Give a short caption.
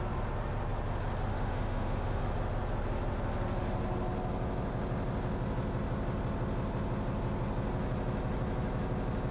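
Hyundai HiMSEN four-stroke diesel engines running in a ship's engine room: a loud, steady, dense mechanical din with a fast even pulsing low down and a faint steady high whine over it.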